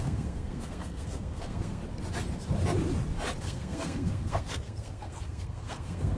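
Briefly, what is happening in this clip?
Horses walking on packed earth: irregular hoof clops and knocks over a steady low rumble.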